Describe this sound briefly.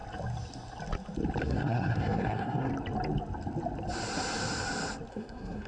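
Scuba diver breathing through a regulator, heard underwater.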